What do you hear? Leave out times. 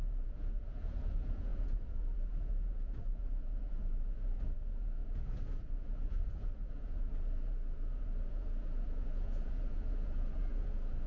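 London bus heard from inside while it runs: a steady low engine and road drone with faint rattles.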